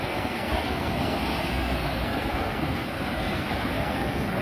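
Ocean surf breaking and washing over a rocky shoreline: a steady, continuous rush of water.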